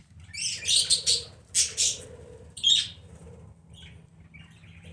Sound effects > Animals
Parrots - Budgerigar; Small Flock Chirping and Flapping Wings.
Recorded with an LG Stylus 2022 at Wild Georgia Safari Park in Aline, Georgia. A small flock of budgies, known colloquially as parakeets, chirp and flutter. These small Australian birds are one of the most commonly-kept pet birds.